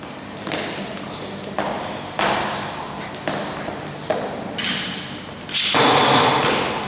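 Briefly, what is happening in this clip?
Jump rope slapping a hard sports-hall floor and sneakers landing during a skipping routine: an irregular run of sharp slaps and thuds, each ringing out in the echo of the large hall.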